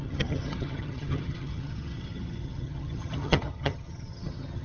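Steady low rumble of the sportfishing boat's engine running, with a few sharp clicks and knocks from a conventional fishing reel and gear being handled. The loudest click comes about three and a half seconds in.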